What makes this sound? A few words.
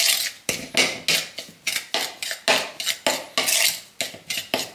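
spoon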